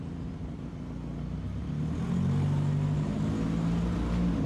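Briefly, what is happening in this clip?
Steady engine and road noise from a vehicle driving slowly down an empty street.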